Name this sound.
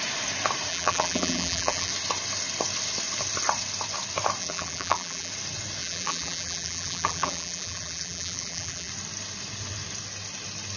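frying food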